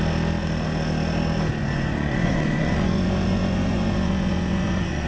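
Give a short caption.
Side-by-side UTV engine running under way, its pitch stepping up and down with the throttle.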